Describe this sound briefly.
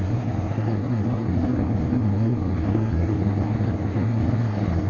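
Steady road noise inside a car cruising at highway speed: a continuous low drone from tyres and engine with a hiss over it.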